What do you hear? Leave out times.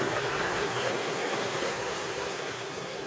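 Ocean surf breaking and washing up a sandy beach: a steady rushing that swells and eases with each wave.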